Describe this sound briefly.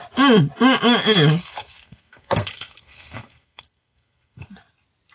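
Close-up crunchy chewing of a white-chocolate Kit Kat wafer, with small crackles throughout.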